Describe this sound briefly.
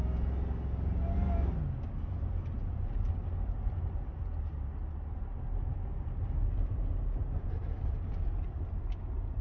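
Ford F-150 SVT Lightning's supercharged V8 heard from inside the cab: idling with a light regular ticking.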